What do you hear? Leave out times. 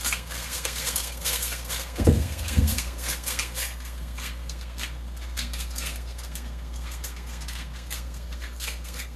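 Gloved hands squeezing and patting a wet chicken, cheese and egg mixture into nugget patties: quick, soft crackling and squishing of thin plastic gloves.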